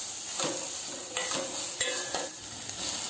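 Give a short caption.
Chopped onion, tomato and green chilli sizzling in oil in a stainless steel pot, with a spatula scraping and clicking against the pan.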